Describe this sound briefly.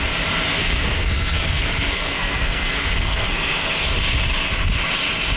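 Airbus A321 jet airliner's turbines running during pushback: a steady whine made of several held tones over a loud, uneven low rumble.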